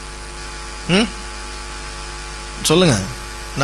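Steady low electrical mains hum, broken by a man's voice speaking briefly about a second in and again near three seconds.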